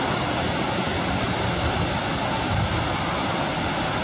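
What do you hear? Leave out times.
Ithaca Falls waterfall: a loud, steady rush of falling water, an even noise with no breaks.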